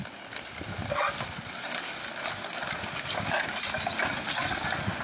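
A team of two draft horses pulling a disc harrow through plowed soil: hoofbeats with the irregular clank and rattle of the harrow's metal frame and hitch chains, and a few sharper knocks about 1, 3 and 4 seconds in.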